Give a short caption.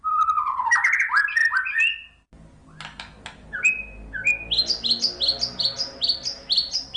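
White-rumped shama singing: runs of rapid, evenly repeated high notes alternate with loud, varied warbling phrases lower in pitch, with short pauses between phrases.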